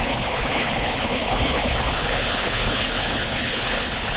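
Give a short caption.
Steady rushing of a river in flood after a typhoon: a continuous, even hiss of fast, swollen muddy water.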